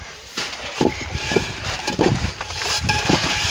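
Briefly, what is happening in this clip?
Aerated concrete blocks being lifted off a pallet stack and knocked against one another, a string of irregular hollow knocks and scrapes.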